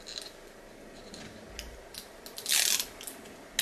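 Small plastic clicks from a lipstick and its packaging being handled and worked open by hand, with a louder short rustle about two and a half seconds in.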